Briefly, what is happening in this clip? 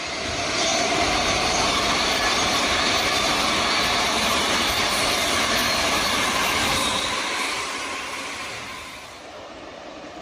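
Queensland Rail electric passenger train running past: rumbling wheel-on-rail noise with a steady electric motor whine.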